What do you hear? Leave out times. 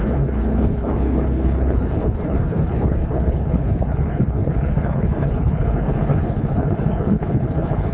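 TVS Apache RR 310 motorcycle on the move: its single-cylinder engine running under a steady, heavy rumble of wind and road noise.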